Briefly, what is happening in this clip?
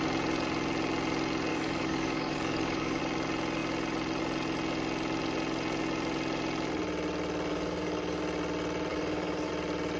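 Electric sewing machine stitching through fabric at high speed.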